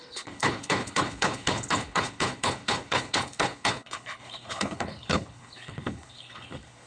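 Hammer blows in a fast, even run, about five a second, stopping about three and a half seconds in, as the wooden sign is fastened up; a few single knocks follow.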